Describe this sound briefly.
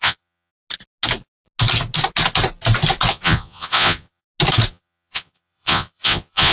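Typing on a computer keyboard: faint, irregular runs of keystrokes with short pauses between them.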